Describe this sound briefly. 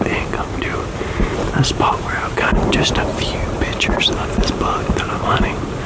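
A man whispering, on and off, with small mouth clicks.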